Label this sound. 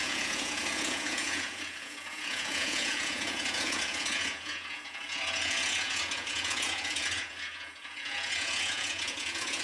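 cement mixer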